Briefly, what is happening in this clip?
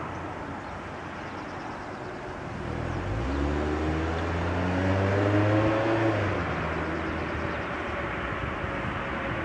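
A vehicle speeding up.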